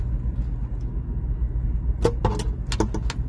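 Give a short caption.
Small metal clicks and clinks of pliers working a nut tight on a wire terminal post.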